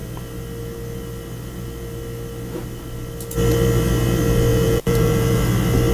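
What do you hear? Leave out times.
Complex electrical hum: a steady buzz made of many stacked tones, only partly removed by a speech-restoration plugin.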